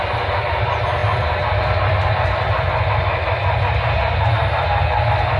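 Sound-equipped Broadway Limited Paragon3 HO-scale steam locomotive running, with a steady deep rumble reproduced through the Broadway Limited Rolling Thunder subwoofer system.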